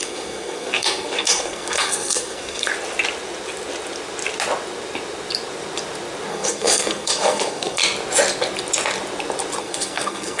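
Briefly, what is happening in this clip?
Close-miked mukbang eating: a person chewing and biting food, with many irregular sharp crunches and clicks.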